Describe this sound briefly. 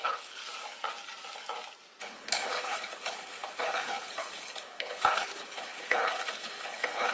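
A steel ladle stirring lumps of jaggery in water in an aluminium saucepan, scraping and clinking against the pan in irregular strokes, as the jaggery is dissolved into syrup.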